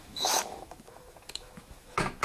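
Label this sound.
cordless drill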